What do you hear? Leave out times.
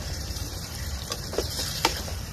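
Perforated steel ladle stirring bitter gourd curry in an aluminium kadai on a gas flame, the sauce sizzling steadily.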